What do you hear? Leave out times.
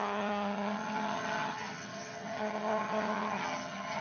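A hillclimb race car's engine revving hard, held high through a bend, with quick dips and recoveries in pitch as the driver lifts off and shifts gear.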